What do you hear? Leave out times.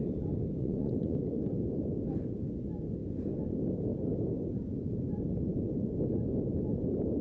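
Wind buffeting the camera microphone in long gusts.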